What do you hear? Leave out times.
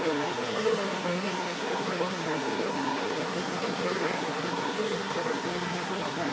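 São Paulo Metro fleet I subway train standing at the platform with its doors open, its onboard equipment giving a steady hum and fan-like whir with a few held tones.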